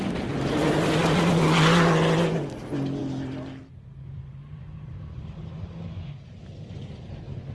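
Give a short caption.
Rally-raid race car engines accelerating hard, pitch climbing and dropping back with each upshift.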